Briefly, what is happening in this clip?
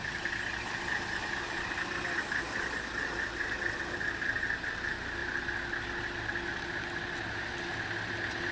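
Engines of Toyota Land Cruiser pickups running at low speed as the vehicles roll past one after another.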